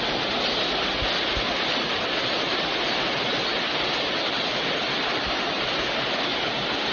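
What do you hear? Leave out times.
Shallow mountain stream rushing over a stony bed, a steady, even rush of water.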